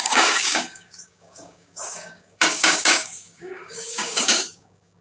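Metal ladle stirring watery khichdi in an open pressure cooker, scraping and clinking against the pot, with a few sharp knocks a little under two and a half seconds in.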